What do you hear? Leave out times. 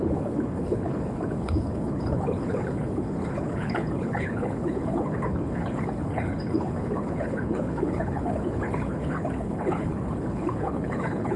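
Muffled wind buffeting on the microphone of a moving vehicle: a faint, steady rumble with an irregular crackle throughout.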